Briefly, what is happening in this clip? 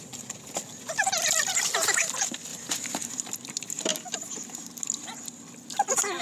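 Muddy water splashing and sloshing as a large quartz crystal is rubbed and rinsed by hand in a pool, with scattered sharp clicks.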